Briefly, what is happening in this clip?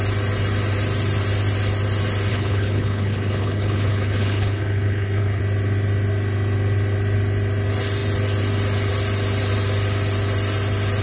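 Hot air rework station blowing on a MOSFET in a desktop motherboard's VRM section, melting the solder to seat the part: a steady hiss of air over a strong low hum.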